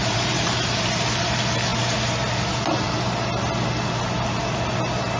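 Eggplant and ground bison sizzling steadily in a non-stick frying pan with a little water added, and one sharp clink about two and a half seconds in as a glass lid is set on the pan.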